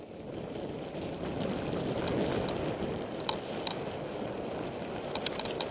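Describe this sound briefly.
Mountain bike tyres rolling fast over a loose gravel trail, heard from a camera on the bike or rider.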